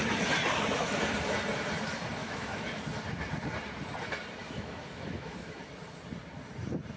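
Indian Railways express train rolling past as its last car goes by, then fading steadily as the train runs off into the distance, its higher hiss dying away first.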